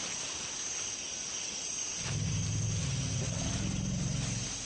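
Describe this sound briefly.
Rainforest insects buzzing steadily at a high pitch.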